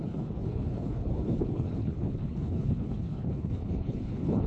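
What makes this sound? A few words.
wind noise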